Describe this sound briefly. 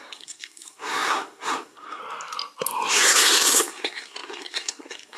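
Close-miked eating of spicy jjamppong: wet chewing and mouth clicks throughout.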